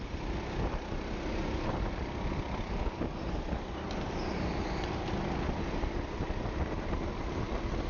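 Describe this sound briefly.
Onboard sound of a go-kart lapping an indoor track: a steady heavy rumble of vibration and wind on the camera, with a faint motor whine rising and falling as the kart speeds up and slows for corners.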